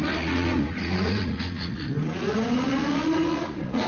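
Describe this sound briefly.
A car engine revving hard at a street sideshow, its pitch swinging up and down over and over, with tires screeching.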